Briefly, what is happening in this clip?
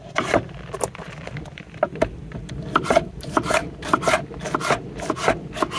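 Kitchen knife chopping tomatoes on a wooden cutting board.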